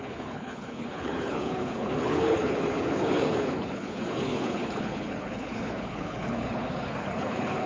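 BharatBenz 1214 truck's diesel engine running under load as the truck drives over a rough dirt track, a steady dense rumble that grows a little louder about one and a half to two and a half seconds in.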